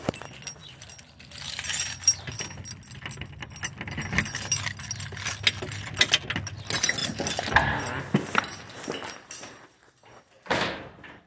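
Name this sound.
jangling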